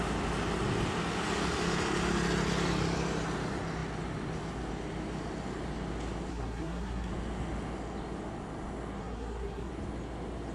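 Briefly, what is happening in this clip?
Road traffic of motorbikes, cars and buses.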